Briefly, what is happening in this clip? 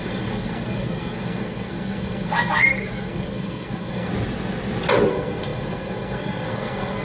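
Steady low machine hum inside a tower crane's cab.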